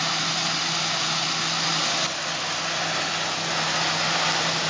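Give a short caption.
John Deere W550 combine harvester running at work in barley, its engine and threshing gear giving a steady drone, with the unloading auger discharging grain into a trailer and a John Deere tractor running alongside.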